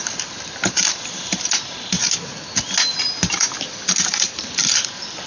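Hand digging: a small tool scraping and striking dry earth in short, irregular strokes, about two a second, with a few longer scrapes and the loudest stroke near the end.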